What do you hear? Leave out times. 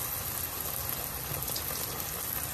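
A ring of sel roti batter frying in hot oil in a cast-iron skillet.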